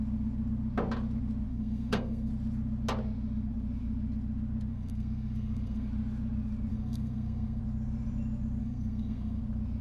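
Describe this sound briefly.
A ratchet tie-down strap being cranked tight: a few single clicks early.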